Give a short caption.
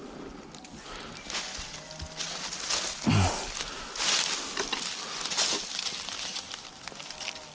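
Footsteps and the sweep of a metal detector coil rustling and crunching through dry fallen leaves, in irregular bursts with a few louder crunches.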